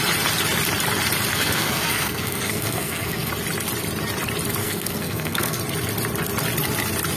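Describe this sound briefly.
Sea bass pieces frying in hot oil in a pan, a steady sizzle.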